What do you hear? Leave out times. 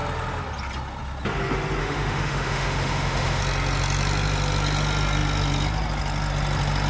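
Kubota tractor's diesel engine running steadily under load as its front dozer blade pushes a tree stump and scrapes soil. The sound changes abruptly a few times.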